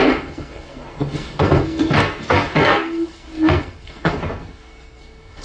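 A string of knocks and bumps from an upholstered dining chair being pulled out and moved at the table, with a couple of short squeaks. The loudest knock comes right at the start.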